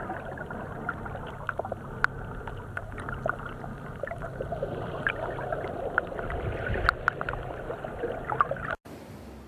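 Underwater sound picked up by a camera held below the surface while snorkelling: a muffled wash of water with many small sharp clicks and crackles scattered through it. It cuts off suddenly about eight and a half seconds in, giving way to a much quieter background.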